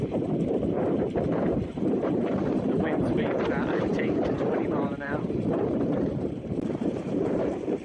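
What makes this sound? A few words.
wind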